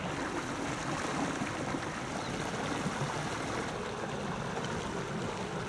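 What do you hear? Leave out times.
Flowing river water running steadily, with a few faint ticks.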